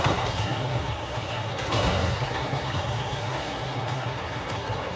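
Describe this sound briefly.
A 1947 BSA B31's 350 cc single-cylinder engine idling steadily, its running not smooth: a clattering note that the owner puts down to the dry clutch running without oil.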